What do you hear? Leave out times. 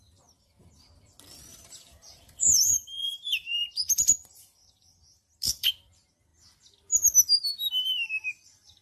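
A caged tledekan gunung (blue flycatcher) singing in short bursts of rapid, high, sliding whistles and chirps.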